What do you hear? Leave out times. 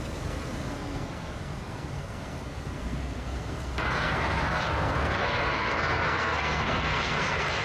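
Jet engines of a Bombardier CRJ regional jet on landing.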